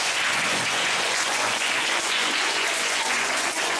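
Audience applauding steadily, a dense, even clapping from many hands.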